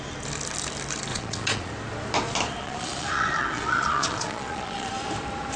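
Water poured into a stainless-steel bowl of thick gram-flour batter, then a steel spoon stirring the batter, with a few sharp clicks against the bowl.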